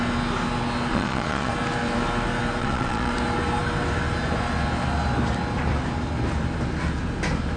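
Steady low rumble and hum of a navy ship's interior machinery and ventilation, with a steady hum tone that drops away about a second in.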